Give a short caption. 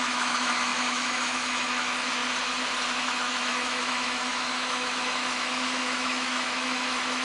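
Countertop electric blender running steadily, puréeing strawberries into a thick red liquid, with a constant motor hum under the whirr of the blades.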